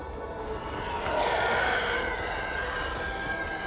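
Trailer sound mix of an approaching starfighter: a steady engine rumble that swells about a second in, with a rising whine on top.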